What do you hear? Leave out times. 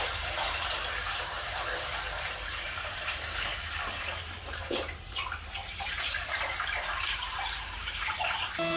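Water poured from a bucket into the water tray of a CNC plasma cutting table, a steady rush of pouring water that eases off a little over time.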